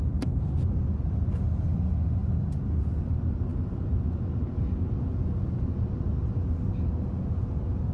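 Steady low rumble of road and engine noise inside a moving vehicle's cabin, with a few light clicks in the first three seconds.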